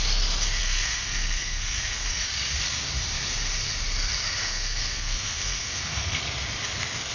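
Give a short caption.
Angle grinder cutting through the thin sheet-steel fender of a car body.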